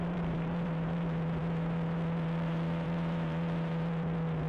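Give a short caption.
Opel Commodore A's straight-six racing engine heard onboard, running hard at high revs. Its pitch climbs and holds through the laps.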